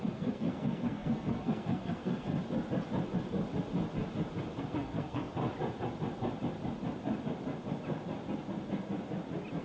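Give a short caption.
Steam locomotive working a passenger train.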